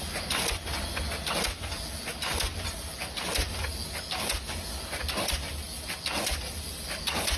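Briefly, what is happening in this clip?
Diesel pile hammer driving a pile.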